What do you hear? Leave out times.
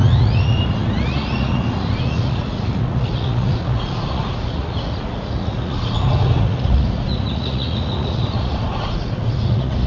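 Outdoor birds calling and chirping.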